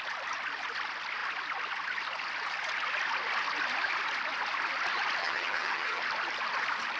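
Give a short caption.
Fast-flowing river rushing and churning steadily around people wading through it.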